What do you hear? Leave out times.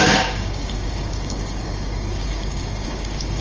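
A bonito fillet crusted in black sesame seeds sizzling as it sears in hot sesame oil in a frying pan over a high gas flame.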